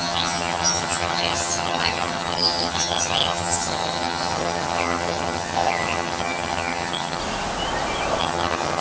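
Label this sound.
bird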